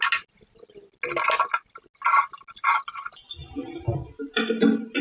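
Scattered light clicks and taps of small metal and plastic parts as a film spool is fitted onto the arm of a Pathescope Ace 9.5 mm projector, the loudest about one and a half seconds in, followed by soft rustling from the film being handled.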